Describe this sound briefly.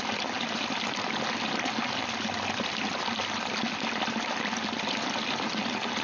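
Steady rush of falling water from a waterfall, an even, unbroken wash of sound.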